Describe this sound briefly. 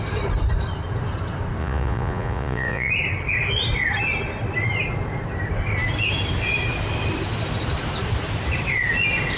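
Songbirds singing.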